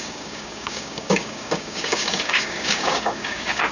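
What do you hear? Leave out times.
Pages of a picture book being flipped through by hand: paper rustling with several light knocks and taps as the pages and cover move.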